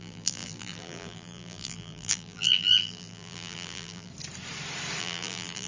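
A bird gives two short, high chirps about two and a half seconds in, over a steady low hum, with a few sharp clicks scattered through.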